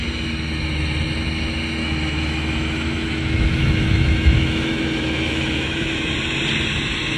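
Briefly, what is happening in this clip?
Landini Mythos tractor's diesel engine running steadily under load while pulling a cultivator through the soil.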